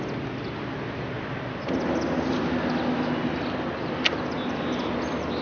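A kayak's electric outboard motor humming steadily under way, with the rush of water and wind, growing louder about two seconds in. A single sharp click sounds a little after four seconds.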